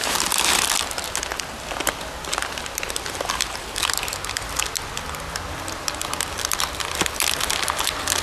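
Plastic wrapper crinkling and crackling as a knife cuts slices from a sugar-dusted stollen held in it, with small crunches from the cut. The crackles come thickest about half a second in and again near the end.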